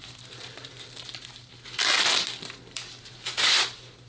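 Hook-and-loop (Velcro) band of a knockoff CAT tourniquet being ripped open, in two short rasping pulls about halfway through and near the end, with a small click between them.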